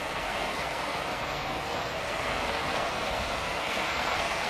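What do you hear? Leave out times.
A dense mass of catfish thrashing and splashing at the surface of a crowded tank as feed pellets are thrown in: a continuous churning of water.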